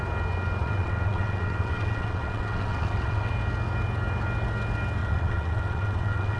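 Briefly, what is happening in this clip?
Railway level-crossing bell ringing steadily over the low, even rumble of diesel locomotives running at idle.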